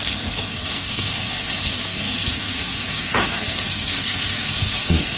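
Frozen sliced pork sizzling steadily in sesame oil in a nonstick frying pan while a wooden spatula stirs and scrapes it, knocking against the pan a few times.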